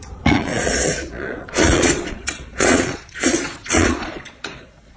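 A person slurping hot and sour noodles from a bowl: a series of about five quick, hissing slurps.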